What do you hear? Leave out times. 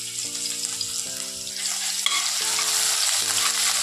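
Grated ginger and garlic sizzling in hot oil in a stainless steel kadai.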